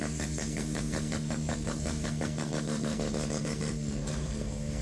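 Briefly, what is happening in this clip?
A vehicle engine running steadily with an even, pulsing note.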